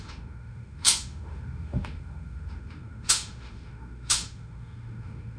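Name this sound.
caulking gun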